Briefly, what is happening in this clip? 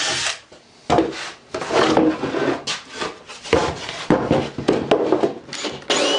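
Cordless drill boring and countersinking screw holes in wood, in many short bursts and a few longer runs with a whine that dips as the bit bites.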